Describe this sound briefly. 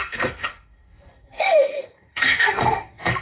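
A toddler and a baby laughing and squealing, with short bursts of giggles, broken by repeated sharp slaps of hands patting a baby seat's plastic tray.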